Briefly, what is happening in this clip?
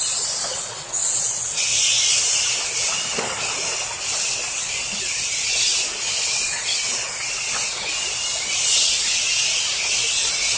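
Dense forest insect chorus.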